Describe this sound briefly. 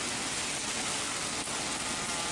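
Honeybees humming at the hive.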